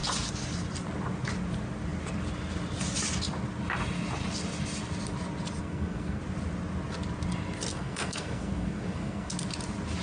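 Paper handled on a desk: a few short rustles and sharp clicks over a steady low room hum.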